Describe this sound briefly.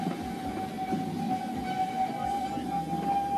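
Narrow-gauge train running through the woods. The wheels rumble steadily on the rails, and a steady high-pitched tone carries over them throughout.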